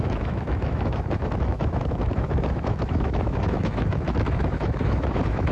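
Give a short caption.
Wind buffeting the microphone on a motorboat under way, over the steady rush of the boat's engine and water. The noise holds steady throughout, heaviest in the low end.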